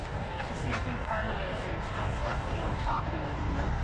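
Indistinct talking of people close by, too unclear to make out words, over a steady low rumble.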